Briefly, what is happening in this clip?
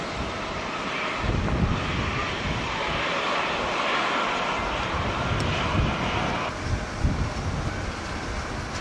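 Airbus A330 jet airliner's engines at takeoff thrust as it climbs away: a continuous noisy rumble, with gusts of strong wind buffeting the microphone.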